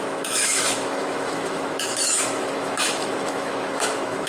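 A metal ladle stirring diced pumpkin in a stainless steel pot, scraping against the pan in about five short strokes.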